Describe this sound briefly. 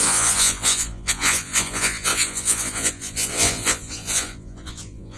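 A foil Yu-Gi-Oh booster pack torn open by hand, its wrapper tearing and crinkling in a dense run of crackles.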